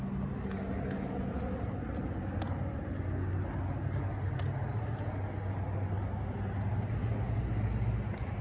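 Outdoor background of distant road traffic: a steady low rumble with a faint hum, and a few faint ticks around the middle.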